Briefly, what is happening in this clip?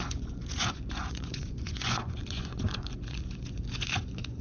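A large kitchen knife chopping lettuce on a wooden cutting board.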